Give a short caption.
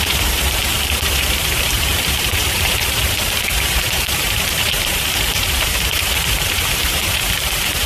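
Ambient crackle track: a steady soft hiss with irregular sharp pops and crackles scattered over it.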